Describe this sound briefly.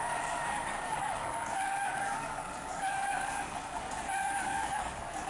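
Car tyres squealing and screeching in a burnout.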